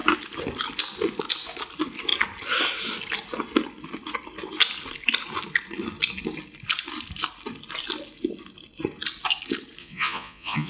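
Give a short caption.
Several people chewing honey-glazed fried chicken close to the microphone: a dense, unbroken run of crunches and mouth clicks.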